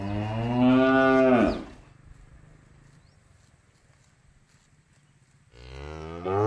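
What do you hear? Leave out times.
Cattle mooing.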